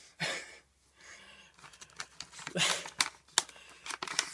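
Plastic candy bag being handled: short rustles and crinkles with scattered small clicks, and a quicker run of ticks near the end.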